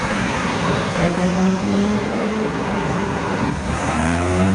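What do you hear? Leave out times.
Cars pulling away and driving past one after another, engines revving up and dropping back again and again, with tyre and road noise underneath.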